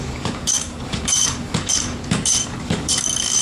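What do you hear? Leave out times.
Socket ratchet wrench clicking in repeated short strokes as it turns the forcing screw of a pulley puller, pressing the press-fit pulley off a Ford 7.3 Power Stroke vacuum pump shaft.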